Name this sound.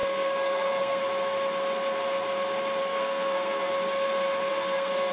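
milling machine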